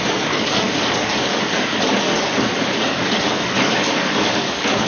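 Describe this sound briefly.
Hailstorm heard from inside a glass sunroom: hail and heavy rain beating steadily on the glass doors and roof in a dense, unbroken clatter.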